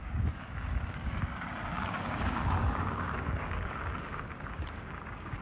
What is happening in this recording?
Soundscapes > Urban
Car passing Recording 6
Transport, Cars, Road